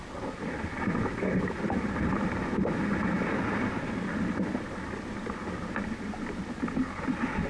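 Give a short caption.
Kayak moving through water: water swishing and lapping along the hull.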